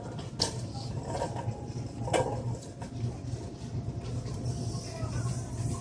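Shopping cart rolling over a tiled store floor: a low, uneven rumble from the wheels, with a sharp clank about half a second in and a louder one near the middle.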